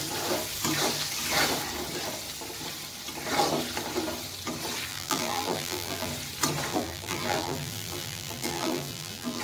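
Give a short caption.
Eggplant pieces sizzling in hot oil in a metal kadai, turned with a flat metal spatula that scrapes and clicks against the pan again and again at an irregular pace.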